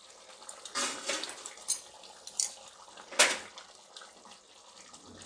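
Thick tomato-and-gram-flour gravy with dhokli bubbling at the boil in a kadai, with a few louder bursts, the sharpest about three seconds in.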